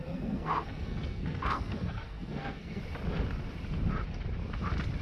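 Propain Spindrift enduro mountain bike running fast down a dirt singletrack: tyres on loose dirt, the bike rattling over bumps, and wind rushing over the microphone. Short sharp noises come about once a second.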